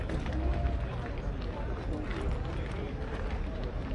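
People talking nearby, voices not clearly made out, over a steady low rumble.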